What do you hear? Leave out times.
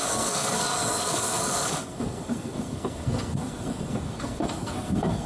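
Steam locomotives working in a station.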